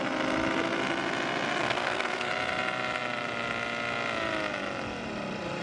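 RC model aeroplane engine running, a steady pitched drone with several pitches whose pitch drifts and then drops noticeably about four and a half seconds in.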